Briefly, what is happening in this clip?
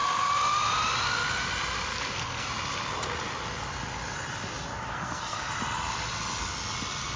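ARRMA Infraction v2 RC car's brushless motor and speed-pinion gearing whining at high speed.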